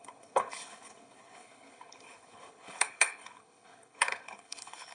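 Metal table knife clicking and scraping against the rim of a tin can, levering up the lid because the can's pull-ring broke off. There are several sharp clicks, the loudest twice around three seconds in.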